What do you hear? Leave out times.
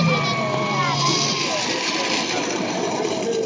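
Alvis Saracen armoured personnel carrier's Rolls-Royce straight-eight petrol engine running as it drives, its low note falling slowly.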